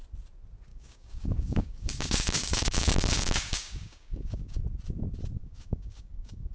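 Small category 1 consumer firework crackling on the ground. Scattered pops build into a dense, loud crackle for about two seconds, then thin out to single pops.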